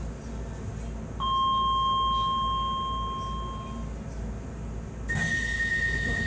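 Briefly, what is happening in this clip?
DLR train's door signals at a station stop.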